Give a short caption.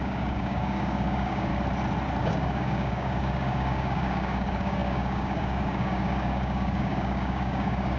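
Kobelco crawler excavator's diesel engine running steadily as it loads soil into a dump truck.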